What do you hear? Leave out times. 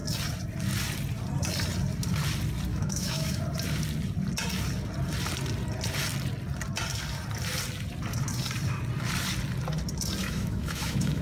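Hands tossing and squeezing raw chicken with shredded lemongrass and orange leaves in a stainless steel bowl: repeated wet squishing and rustling strokes.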